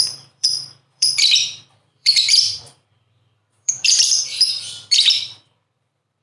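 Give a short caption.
Lovebird chattering.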